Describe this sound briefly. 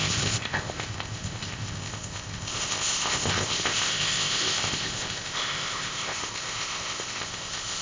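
Rib steak sizzling on a steel grill plate over hot coals.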